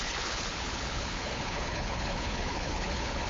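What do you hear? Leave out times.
Steady soft hiss of a homemade soda-can alcohol stove burning under a pot of water that is just short of the boil.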